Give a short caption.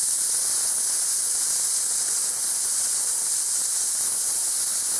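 Hand-held plasma cutter cutting through metal plate: the torch gives a steady, high hiss as the arc runs along the cut.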